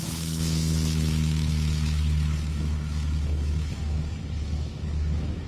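Single-engine piston light aircraft running at takeoff power on its takeoff roll: a steady propeller-and-engine drone that turns rougher and less even about halfway through as the plane moves away.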